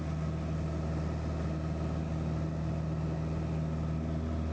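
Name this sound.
aircraft engine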